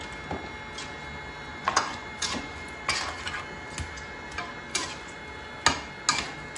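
Silicone spatula knocking and scraping against a nonstick saucepan and the fish pieces in it, making irregular light clicks and taps.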